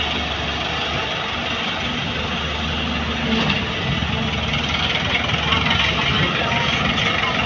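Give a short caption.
Heavy diesel engines of dump trucks and a JCB excavator running steadily, a low engine drone with a dump truck pulling slowly forward.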